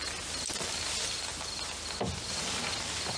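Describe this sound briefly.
Crickets chirping steadily with a regular pulsing chirp, over the thumps and knocks of two men scuffling against a wooden wall.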